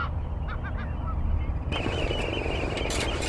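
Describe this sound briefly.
Geese honking, repeated short calls over a steady low rumble.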